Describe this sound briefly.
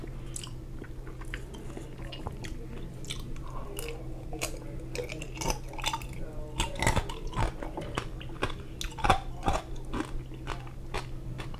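Close-miked chewing and biting of chocolate-dipped strawberries: a dense run of quick wet clicks and crunches, over a faint steady hum.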